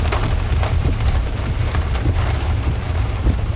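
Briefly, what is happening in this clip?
Heavy rain falling on a moving car: a dense, steady spatter of many small drop hits over a constant low rumble.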